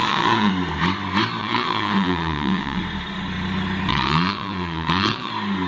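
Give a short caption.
Peugeot 306 turbo-diesel engine revved over and over while parked.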